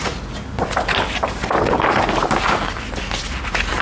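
A folded A2 paper poster being opened out by hand, the paper rustling and crinkling in a string of irregular short crackles.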